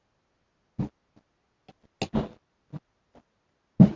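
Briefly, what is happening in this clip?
Chopsticks clicking and knocking against the inside of a glass jar while pieces of pickled vegetable are lifted out of the brine: a scattering of short, sharp clicks with pauses between.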